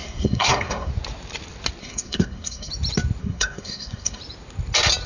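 Kitchen utensils being handled: a few scattered clinks and knocks, some with a brief metallic ring, the loudest near the start and again near the end.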